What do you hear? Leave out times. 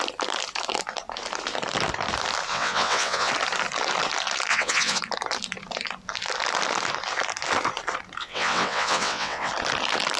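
Soft plastic packaging crinkled and squeezed in the hands: quiet runs of crackling with short pauses between handlings.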